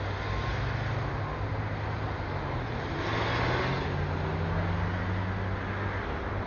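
Road traffic, cars and a van driving over the level crossing: engine hum and tyre noise, with one vehicle passing loudest about halfway through.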